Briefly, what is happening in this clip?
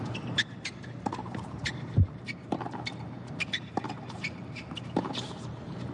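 Tennis rally on a hard court: sharp racket strikes and ball bounces going back and forth at an uneven pace, over a low steady stadium background.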